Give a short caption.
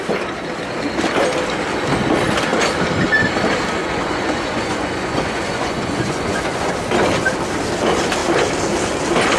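Passenger carriages being shoved past by a locomotive, their wheels rumbling and clicking over the rail joints with scattered clanks and faint squeals.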